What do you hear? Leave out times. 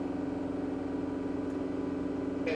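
Diesel engine running at a steady speed throughout.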